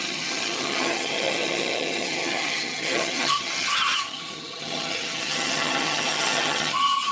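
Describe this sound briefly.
Compressed-air blow gun hissing steadily as it blows out the head bolt holes of a tractor engine block, with a few short breaks.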